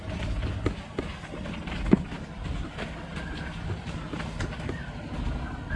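Mountain bike rattling over a rough dirt trail: a steady low rumble with frequent small clicks and knocks from the bike, and one sharper knock about one and a half seconds in.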